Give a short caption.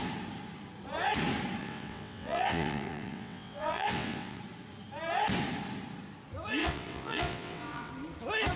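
Kicks and strikes smacking into Muay Thai pads, each hit with a short shouted call.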